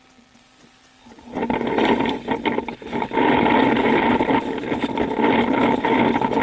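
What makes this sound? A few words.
footsteps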